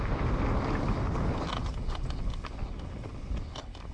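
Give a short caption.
Trek Slash 9.9 enduro mountain bike descending a trail at speed: wind rushing over the microphone and tyres rolling on dirt, with frequent clatter from the bike over bumps.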